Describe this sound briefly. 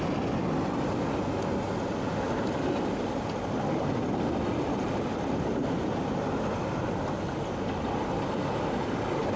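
Steady rushing background noise, even throughout with no distinct events.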